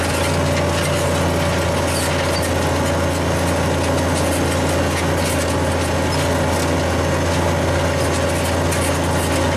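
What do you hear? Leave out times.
New Holland TM 175 tractor's six-cylinder diesel engine running steadily under load while pulling a five-furrow plough through the soil, with a constant whine above the low engine note.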